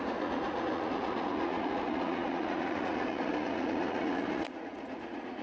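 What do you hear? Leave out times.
Reading & Northern 425, a 4-6-2 steam locomotive, approaching with its passenger train, the sound building steadily louder.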